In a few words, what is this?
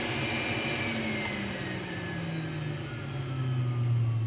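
juicer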